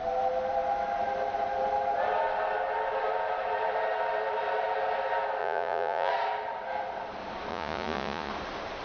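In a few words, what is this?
steam locomotive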